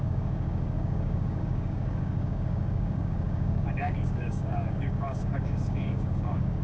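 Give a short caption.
Semi truck's diesel engine running steadily at highway speed, heard from inside the cab as a continuous low drone.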